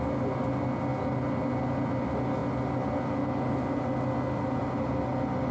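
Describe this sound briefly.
Hakone Tozan Railway electric train, heard from inside the cab, giving a steady hum with several constant tones.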